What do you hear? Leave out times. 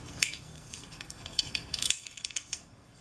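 Irregular light metallic clicks, ticks and scraping as the conical front retainer of a Schneider Xenon 50mm f/1.9 lens is unscrewed by hand with a friction tool, metal parts shifting against each other.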